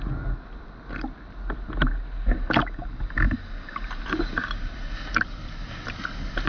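Seawater sloshing and slapping against a GoPro in its waterproof housing held at the surface, with many small irregular splashes and clicks of water on the case over a low rumble.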